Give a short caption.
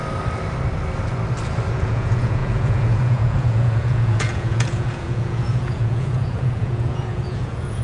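Road traffic in a city street.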